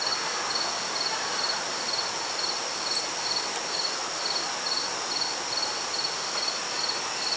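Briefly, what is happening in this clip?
Insects chirping steadily.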